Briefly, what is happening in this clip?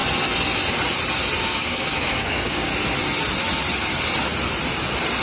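P2200e wide-format roll printer running, with a steady machine hum and hiss as paper feeds over its rollers.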